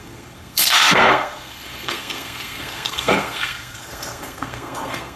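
Aluminium soda can pull-tab cracked open about half a second in: a sharp snap followed by a short hiss of escaping carbonation, with a second smaller hiss just after.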